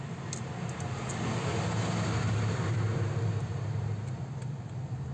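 Engine noise of a vehicle passing by, swelling to a peak about two seconds in and then fading away.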